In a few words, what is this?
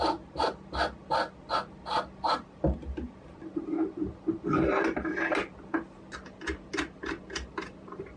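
wooden handle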